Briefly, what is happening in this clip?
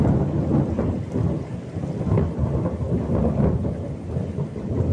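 Thunder rolling over heavy rain falling on a pond's surface.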